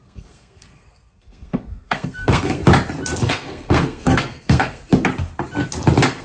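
Hockey stick and puck knocking rapidly on a Super Deker stickhandling trainer, starting about one and a half seconds in at several hits a second. A few short high beeps sound among the knocks.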